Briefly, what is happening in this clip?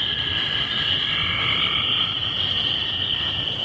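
Night chorus of insects and frogs.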